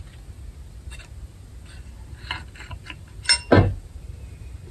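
Metal parts of a Ford Model A oil pump being handled during disassembly: faint ticks and scrapes, then two sharp metallic clinks in quick succession about three and a half seconds in, the second louder and ringing.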